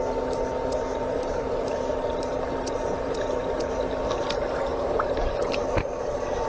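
Electrofishing shocker's inverter whining steadily while its poles are in the water, a high tone over a lower hum that cuts off about six and a half seconds in. Faint regular ticks and the trickle of the shallow stream underneath.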